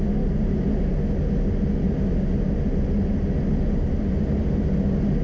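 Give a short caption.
Boeing 787 cabin noise while taxiing: the engines' steady, even hum heard from inside the cabin by the window, with a constant low drone and a faint steady tone above it.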